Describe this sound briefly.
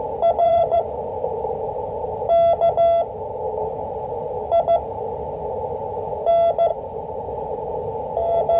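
Morse code on a single steady tone from an Icom IC-718 HF transceiver receiving W1AW's 5 words-per-minute code practice. Each character is keyed as a quick group of dots and dashes.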